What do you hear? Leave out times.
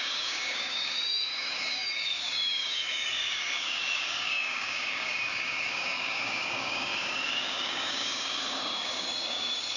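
An F-16 fighter's jet engine running on the ground with a loud, steady roar and high whine.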